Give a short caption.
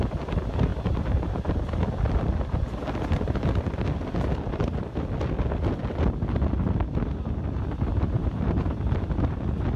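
Passenger train running through a tunnel, heard at an open carriage window: a loud, steady rush of air and rumble from the wheels and rails, with occasional clicks.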